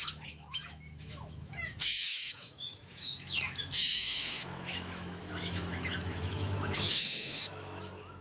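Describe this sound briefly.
Black-collared starlings (jalak hongkong) calling in a cage: a dense, unbroken stream of harsh squawks and chatter.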